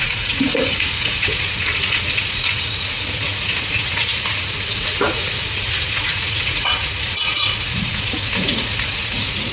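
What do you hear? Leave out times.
Moringa leaves and onions sizzling in an aluminium kadai while they are stirred with a steel ladle, which clinks and scrapes against the pan a few times.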